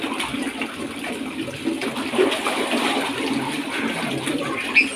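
Steady splashing and trickling of water in a small walled fish pond.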